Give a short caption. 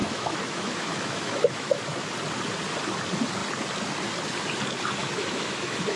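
Mountain headwater stream running and splashing over rocks in small cascades, a steady rush of water.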